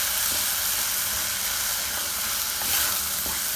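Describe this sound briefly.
Dried baby shrimps, onions and tomato sizzling in hot oil in a pan while a spatula stirs them through, with a few faint ticks from the stirring.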